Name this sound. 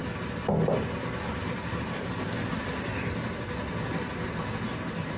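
knock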